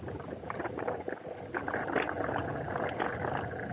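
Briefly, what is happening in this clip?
Rumble and rattle of riding over rough ground, with wind on the microphone and a steady scatter of small clicks and knocks.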